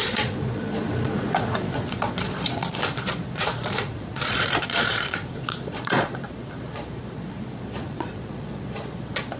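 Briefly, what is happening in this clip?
Mamiya C33 twin-lens reflex camera being worked by hand: a handful of sharp mechanical clicks from its controls, and two stretches of fast ratcheting as a knob or the side wind crank is turned.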